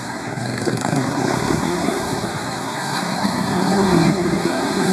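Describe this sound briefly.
Small youth ATV's engine revving up and down again and again as it circles and drifts on concrete, swelling louder as it comes near and fading as it pulls away.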